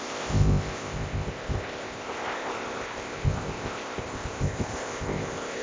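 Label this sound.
ocean waves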